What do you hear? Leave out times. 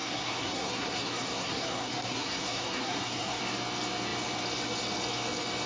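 Aquarium pump running: a steady hum under a constant wash of water noise.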